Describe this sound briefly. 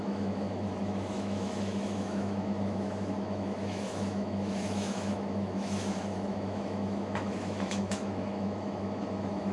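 Steady hum of a running appliance motor, with scattered light clicks and rustles.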